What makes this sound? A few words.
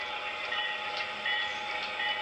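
model train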